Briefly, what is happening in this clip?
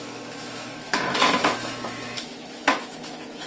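Corded electric hair clipper running with a steady buzz as it cuts a toddler's short hair, broken by scattered clicks and short louder scratchy noises.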